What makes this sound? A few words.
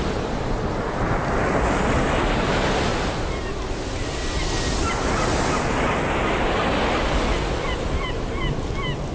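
ocean waves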